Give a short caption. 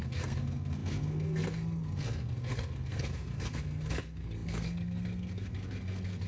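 1939 Ford truck's flathead V8 running.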